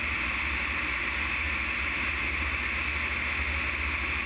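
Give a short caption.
Extra 330 LC aerobatic plane's six-cylinder Lycoming engine and propeller running steadily in flight, mixed with loud wind rushing over a wing-mounted camera.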